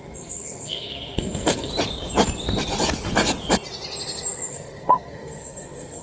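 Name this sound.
wooden parts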